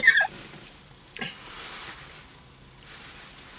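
A man coughing while eating a very spicy sandwich: one loud cough just after the start and a fainter one about a second in, then quiet.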